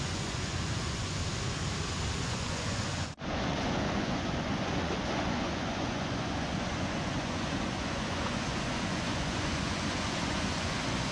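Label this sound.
weir water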